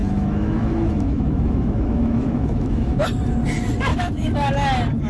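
Steady low rumble of a car heard from inside the cabin, with a voice and laughter partway through.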